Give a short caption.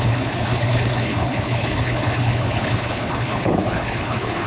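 Pot of peas in cream cheese sauce simmering on an electric stove under a steady low hum.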